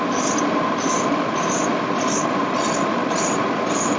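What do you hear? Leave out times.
Vacuum aspirator sucking culture medium out of the wells of a 96-well plate through a glass Pasteur pipette.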